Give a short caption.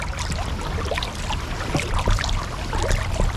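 Sea kayak being paddled on calm water: water trickling and dripping off the paddle and lapping at the hull, with a few sharper splashes of the paddle blade.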